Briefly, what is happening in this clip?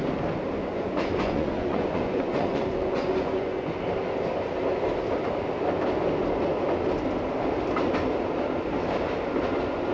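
Izuhakone Railway 1100 series (ex-Seibu 701 series) electric motor car heard from its cab, picking up speed after a station stop.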